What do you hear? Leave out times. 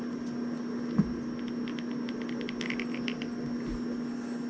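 Steady low electrical hum under faint plastic-on-plastic clicking and creaking as a plastic spudger pries at the glued seam of a wireless earbud's shell.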